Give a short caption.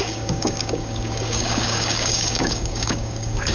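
Water splashing and dripping with small knocks as a landing net holding a stingray is lifted from the water over the boat's side and set down, over a steady low hum.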